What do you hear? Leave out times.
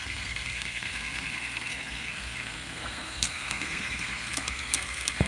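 Small motor and gears of a moving toy dog, whirring and rattling steadily, with a few sharp clicks.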